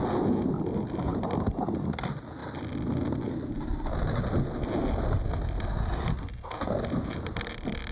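Low rumbling wind and handling noise on an RC plane's onboard camera microphone, with a few knocks and scrapes as the plane sits among pine branches. The loudest knock comes near the end.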